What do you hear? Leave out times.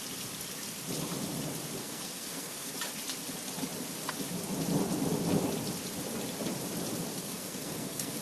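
Heavy rain pouring down steadily during a severe thunderstorm.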